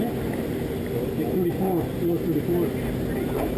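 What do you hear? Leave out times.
A motorboat engine running steadily with a low hum, heard over water lapping at a kayak's hull. Brief indistinct voices come and go.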